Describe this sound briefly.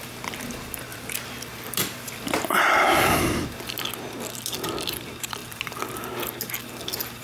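Single-pin picking of a Master Lock Pro Series padlock: small clicks and scratches of the pick and tension wrench working the pins in the keyway.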